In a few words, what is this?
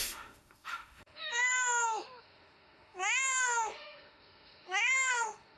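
kitten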